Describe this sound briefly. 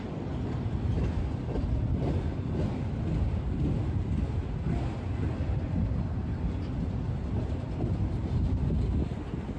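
Freight train of autorack cars rolling past: steel wheels rumbling on the rails with a clickety-clack of wheels over rail joints.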